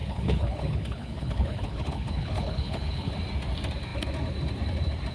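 Vehicle cabin noise while driving: a steady low rumble of engine and tyres on the road, with a few sharp clicks and rattles.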